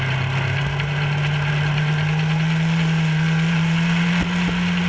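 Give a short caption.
Motorcycle engine running at road speed through curves, with a steady rush of wind noise.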